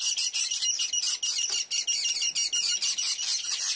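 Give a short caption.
Swiftlets calling.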